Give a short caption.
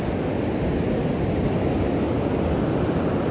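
Surf breaking on a sandy beach.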